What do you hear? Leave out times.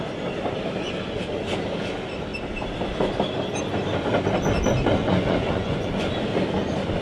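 Long freight train of covered wagons rolling past close by.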